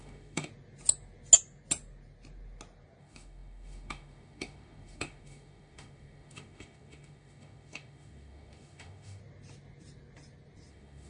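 Small metallic clicks and taps of tiny screws being set and driven into an iPhone X's internal metal brackets with a precision screwdriver. The sharpest clicks, a few with a brief high metallic ring, come about one to two seconds in, followed by scattered lighter ticks.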